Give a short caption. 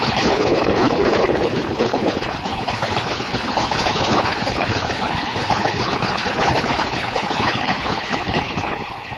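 Indian Railways express train coaches passing at speed close by.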